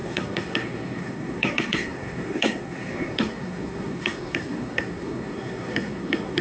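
Irregular sharp clicks of a stylus tip tapping on a tablet's glass screen while writing, about eighteen in all, with the loudest a quick run of three a little past a second in.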